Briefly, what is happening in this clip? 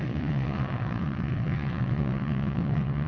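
Boeing 737-200 Advanced's Pratt & Whitney JT8D turbofan engines running at high power on the takeoff roll.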